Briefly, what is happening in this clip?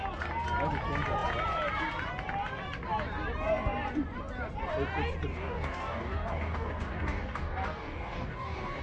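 Many overlapping voices of players and spectators calling out and chattering at a softball field, with a low steady hum underneath.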